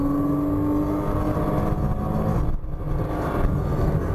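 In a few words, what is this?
car engine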